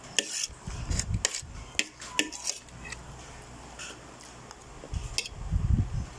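Metal fork and spoon clicking and scraping against a plate, with chewing as chicken feet are eaten, heaviest about a second in and again near the end.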